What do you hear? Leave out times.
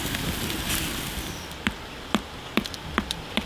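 Crisp roasted pork crackling cracking and crunching as it is broken apart by hand.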